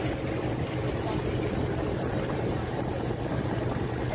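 Tour boat underway on open water: a steady, even, low engine drone with a haze of wind and water noise.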